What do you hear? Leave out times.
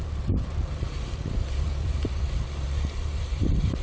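Steady low rumble of wind on the microphone and bicycle tyres rolling on an asphalt path, broken by a few knocks and bumps from the ride.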